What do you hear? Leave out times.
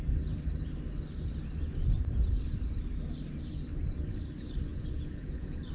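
Small birds chirping over and over in the background over a steady low rumble.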